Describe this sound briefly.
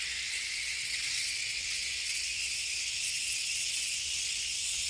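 Toy aeolipile (Hero's steam engine) blowing steam from its spinning nozzles.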